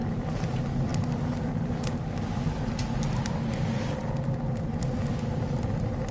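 Steady low rumbling background ambience with a few scattered faint clicks.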